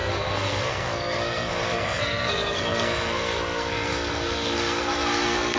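Engine of a radio-controlled scale Gipsy Moth biplane model droning steadily in flight, at an even pitch, and growing slightly louder as the model comes closer.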